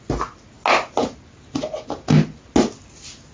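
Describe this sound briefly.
Kitchen things being handled at a mixing bowl with a mesh sieve.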